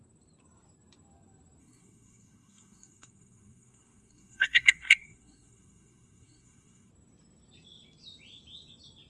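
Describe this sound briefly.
Yellow-vented bulbul singing.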